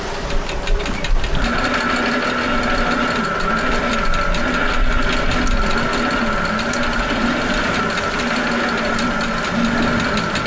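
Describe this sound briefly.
Electric cod-jigging machines running at the boat's rail: a steady mechanical whirring with fine ticking over a low engine rumble.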